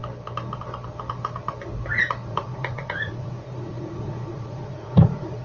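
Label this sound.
handling noise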